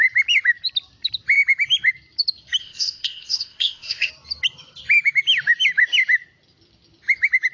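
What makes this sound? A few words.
songbird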